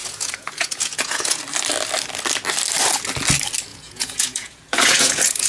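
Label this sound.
plastic wrapper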